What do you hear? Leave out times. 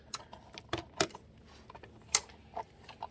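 Irregular sharp metallic clicks and clinks of a socket wrench on an extension being fitted to and turned on small bolts on a motorcycle.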